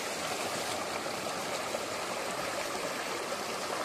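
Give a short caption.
Steady rush of running stream water, even and unbroken.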